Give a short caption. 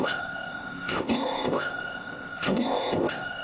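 Apple ImageWriter II dot matrix printer printing a graphic.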